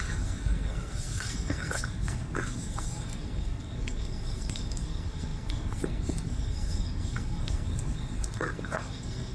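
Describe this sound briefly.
Shih Tzu puppy chewing and gnawing on a cotton rope toy, with soft rustling of rope strands being handled and a few short sharp clicks scattered through it.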